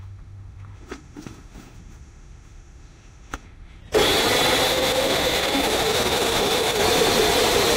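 Electric mixer grinder switched on about three and a half seconds in, running at a steady high speed with a steady whine as it grinds onion, garlic, green chilli and water into a paste, then cut off just before the end. Before it starts there are a few light clicks and knocks.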